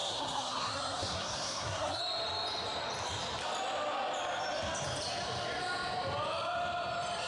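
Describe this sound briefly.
A basketball bouncing and being dribbled on a hardwood gym floor during live play, in the echo of a large gym. Players and spectators keep up steady talking and calling over it.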